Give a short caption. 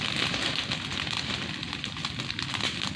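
Open fire crackling, with many irregular sharp pops and a steady hiss, as a heaped pile of dry fronds and sticks burns.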